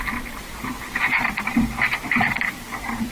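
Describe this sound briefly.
Knocks and rattles from a rowing shell and its metal riggers as the crew lift it and roll it over, picked up through a camera mounted on the hull.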